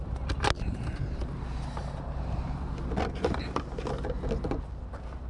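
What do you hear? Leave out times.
Handling noises from a motorhome's outside storage locker.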